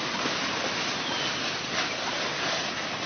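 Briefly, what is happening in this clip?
Outdoor ambience.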